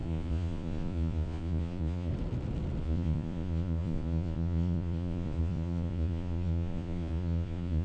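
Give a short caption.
Steady road noise inside a car cabin while driving on a wet highway: tyres on wet pavement and the engine running at cruising speed.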